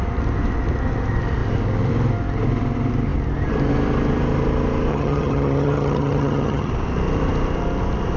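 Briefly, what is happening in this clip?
Motorcycle running at speed on wet tarmac, recorded on the bike: steady engine, wind and road noise, with the engine note rising and falling several times through the bends.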